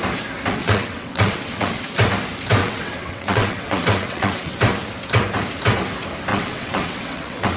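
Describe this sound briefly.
1994 Amada Pega 357 CNC turret punch press punching sheet metal.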